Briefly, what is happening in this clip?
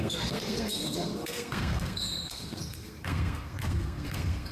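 A basketball bouncing on a wooden gym floor amid steady chatter from players and onlookers, echoing in a large hall, with several short knocks and high squeaks scattered through.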